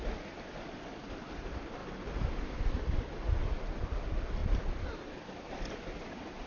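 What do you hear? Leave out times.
Shallow rocky stream running over stones with a steady rush.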